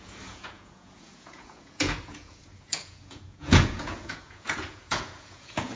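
A series of knocks and thumps, about one every second; the loudest, deepest one comes a little past the middle.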